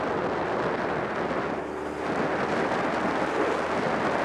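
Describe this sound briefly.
Wind rushing over the microphone of a motorcycle at road speed, with the motorcycle's engine running underneath.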